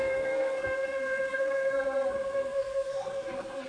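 Korean bamboo transverse flute holding one long steady note, which fades out near the end.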